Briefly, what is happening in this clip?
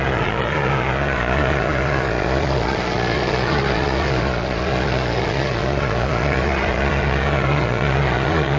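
Engine of an open-topped off-road 4x4 running steadily as it is driven over a rough dirt track, heard from inside the open cabin.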